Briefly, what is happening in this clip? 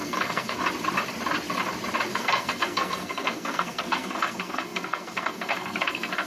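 Traditional stone grain mill running: the upper millstone turns under a grain hopper, with a fast, steady rattle of clicks from the wooden feed shoe over a constant hiss.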